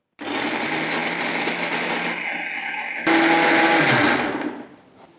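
Electric mixer grinder (Indian mixie) running with a steel jar of coconut, cumin and green chillies, grinding them into a coarse chutney-like paste. It starts about half a second in, jumps louder about three seconds in, then winds down and stops near the end.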